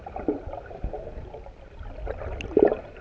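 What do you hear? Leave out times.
Muffled underwater sound of a camera held below the surface.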